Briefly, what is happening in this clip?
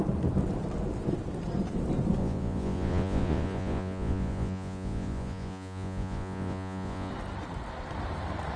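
Heavy rain falling with rumbling thunder.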